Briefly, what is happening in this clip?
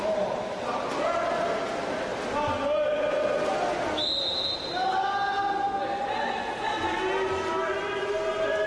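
Indoor pool hall during a water polo game: players' voices calling out and echoing through the hall.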